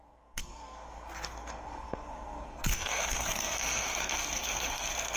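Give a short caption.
Stick-welding arc from a 1 mm E6313 rod on 1 mm sheet steel.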